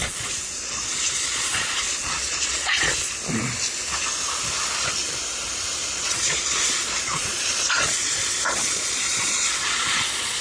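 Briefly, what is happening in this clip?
Steady hiss of a garden hose spraying water, with a French bulldog barking at the spray in about a dozen short, sharp barks, some dropping in pitch.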